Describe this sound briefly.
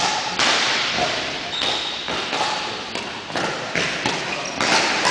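Badminton rally: a series of sharp racket hits on the shuttlecock and players' footfalls on the court floor, with a few short shoe squeaks, echoing in a large sports hall.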